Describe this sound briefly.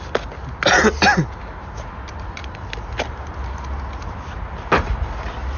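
Utility knife cutting into a sneaker's rubber and foam, with scattered small clicks and scratchy creaks.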